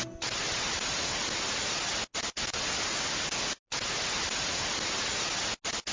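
TV static hiss, a steady even white noise that drops out to silence for a split second several times.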